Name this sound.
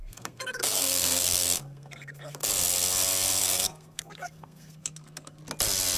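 impact wrench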